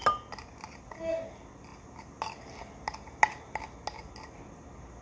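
A spoon tapping and clinking lightly against a glass beaker, a dozen or so faint scattered clicks, as a sticky gel mixture is scraped off it into the water.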